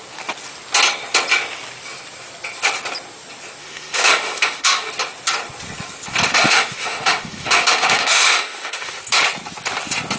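Wire live-catch cage trap rattling and clinking in irregular bursts as its spring door and latch are worked open by hand, with a longer clatter near the end.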